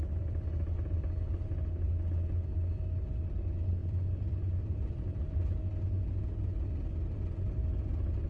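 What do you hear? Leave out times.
Cabin noise aboard a Boeing 787-9 jetliner: a loud, steady low rumble of engines and airflow with a steady whine above it.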